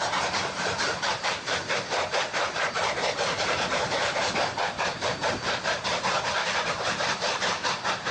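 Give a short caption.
Narrow-gauge steam locomotive working, its exhaust chuffing in a rapid, even beat with a hiss of steam.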